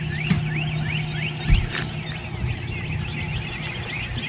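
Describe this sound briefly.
A dense chorus of many short, rapidly repeating chirping calls from animals along the shore, over a low steady hum.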